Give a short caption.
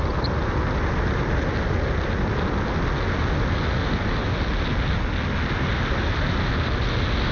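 Car driving along an unpaved road: a steady low rumble of tyre and road noise with wind buffeting the microphone.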